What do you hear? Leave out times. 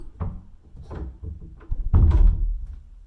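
A room door being opened and shut.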